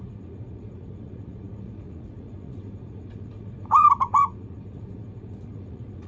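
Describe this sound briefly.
Zebra dove (perkutut) cooing.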